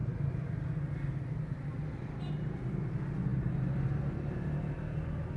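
Steady low mechanical rumble with the faint sizzle of a flat-top griddle frying chicken fillets, and a brief metallic clink of steel tongs about two and a half seconds in.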